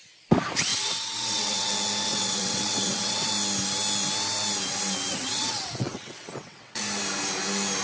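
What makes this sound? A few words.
drill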